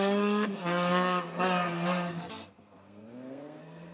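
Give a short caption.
Rally car engine at full throttle, its pitch climbing and dropping again and again through gear changes.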